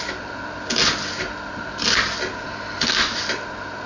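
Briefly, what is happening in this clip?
Kitchen knife cutting an onion on a wooden cutting board.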